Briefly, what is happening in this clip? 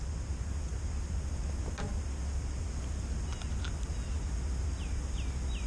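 A hooked bass splashing briefly at the surface as it is lifted from the water.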